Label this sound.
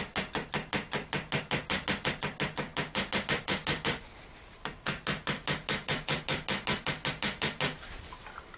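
hammer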